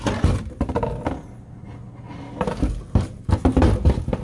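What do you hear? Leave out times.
A metal suspension control arm being handled in a cardboard box: uneven knocks, scrapes and rubbing of the part against the cardboard as it is lifted, turned over and set back down.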